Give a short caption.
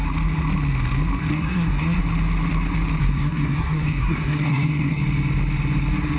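Caterham Roadsport 175's four-cylinder engine running at a steady cruise in the open car, with wind rushing past.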